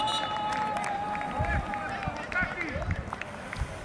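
Football players shouting and cheering at the end of a penalty shootout, with one long drawn-out yell over other voices that fades about two seconds in. Several dull thumps follow in the second half.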